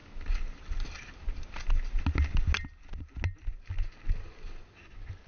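Footsteps and brush rustling as airsoft players move through dry scrub, with low uneven rumbling on the microphone. There is a quick cluster of sharp clacks about halfway through.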